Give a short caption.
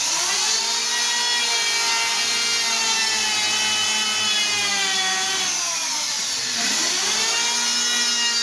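Handheld electric power saw cutting wooden strips: the motor whines, its pitch sagging and recovering several times as the blade bites into the wood.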